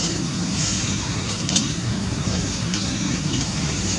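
Steady low outdoor rumble with a faint hiss, and a few brief, faint dry rustles.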